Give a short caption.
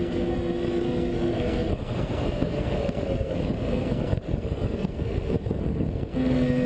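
Snowmobile engine running at high revs while the sled skims across open water, under a heavy rushing noise.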